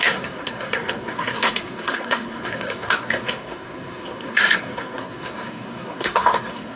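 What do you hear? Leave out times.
Screwdriver tip and a small screw clicking and scraping irregularly inside a recessed screw hole in a hard plastic toy robot body, as the screw is worked into the hole.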